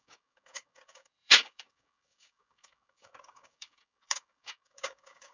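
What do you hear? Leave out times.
Small metal T-nuts and aluminium parts of a desktop CNC router kit clicking and clinking as they are handled and fitted.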